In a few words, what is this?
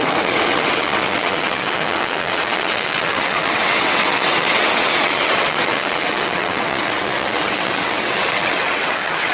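wind and waves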